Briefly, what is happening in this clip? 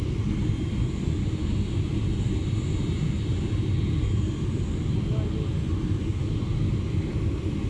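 Steady, unchanging low rumble of an airliner's cabin noise in flight, engines and rushing air, with faint steady higher tones over it.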